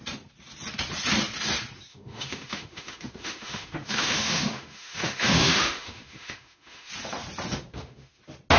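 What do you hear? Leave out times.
Brown paper and cardboard outer packaging being torn and pulled away, in repeated bursts of ripping and rustling.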